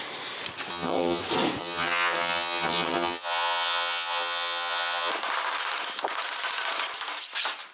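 Sheet-steel panel shifted and scraping on a steel table, then a hand hammer striking the panel's edge in a fast, even run of blows for the last few seconds, hammering out excess curve so the panel settles flat.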